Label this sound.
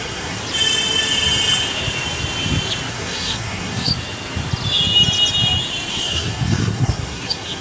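vehicle horn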